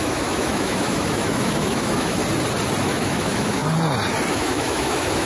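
Fast-flowing floodwater rushing down a stone-lined channel, a steady rush of water. A brief low vocal sound about three and a half seconds in.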